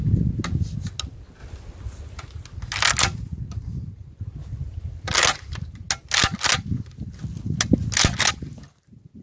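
Charles Daly 301 Tactical 12-gauge pump-action shotgun being handled: scattered sharp metallic clicks and clacks of shells going into the magazine and the pump action being worked, with a quick run of clacks in the middle and two more near the end.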